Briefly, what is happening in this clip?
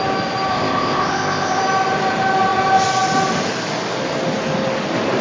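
Docklands Light Railway train at the platform.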